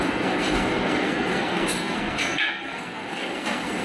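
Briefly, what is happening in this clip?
A steady rushing noise with scattered clicks and clinks from dogs moving about on a tiled floor.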